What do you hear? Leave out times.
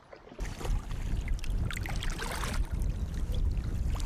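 Kayak paddle strokes splashing and dripping in river water, with wind buffeting the microphone.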